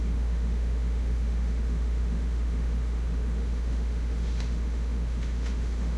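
Steady low hum with no speech, and a few faint rustles and ticks as a picture book is held up and its pages handled.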